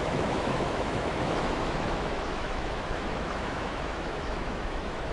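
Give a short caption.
Small ocean waves breaking and washing up a sandy beach: a steady rush of surf that swells and eases.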